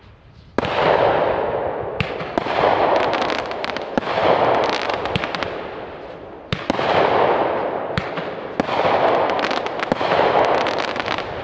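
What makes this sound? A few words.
fireworks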